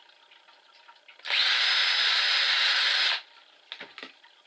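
Cordless drill running steadily for about two seconds as it bores a rivet hole through the plastic sheet of a mask's chin piece, starting and stopping abruptly. A couple of light knocks follow as the drill is set down.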